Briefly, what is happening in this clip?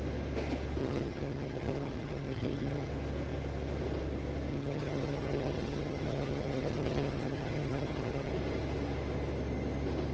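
KiHa 47 diesel railcar running, heard from on board: a steady engine drone under the rumble of wheels on the rails, with occasional light clicks.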